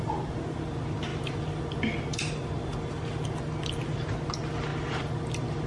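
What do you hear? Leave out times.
Aluminium foil crinkling and a metal utensil clicking as ribs are worked apart in a foil-lined pan.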